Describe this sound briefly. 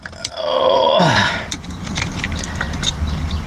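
Small screwdriver tip clicking and scraping against the plastic latch of an airbag wiring connector while it is being pried loose: many scattered sharp clicks over a low rumble.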